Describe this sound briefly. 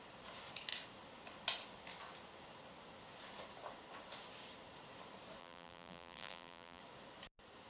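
Light handling noises: a few sharp clicks and taps.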